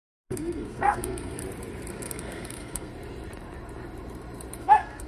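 Two short dog barks, about four seconds apart, over the steady low rush of a butane torch flame held to charcoal in a camping grill; the sound starts about half a second in, after silence.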